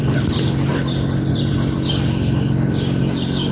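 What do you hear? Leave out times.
Dogs at rough play.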